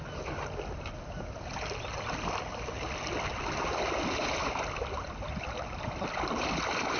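Shallow river water splashing and sloshing around a wading angler's boots and a landing net as a hooked fish is netted. It swells louder about halfway through and again near the end.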